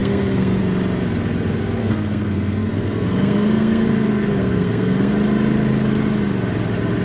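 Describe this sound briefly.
Side-by-side UTV engine working up a rocky trail in four-wheel drive, its revs rising and falling several times as the throttle is fed on and eased off.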